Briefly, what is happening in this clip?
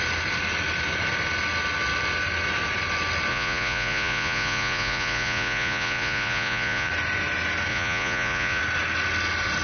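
Richpeace automatic single-head pattern sewing machine stitching at speed.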